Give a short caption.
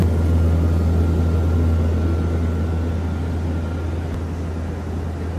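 Steady low drone of a CASA CN-235's twin General Electric CT7 turboprop engines and propellers, heard from inside the aircraft in flight.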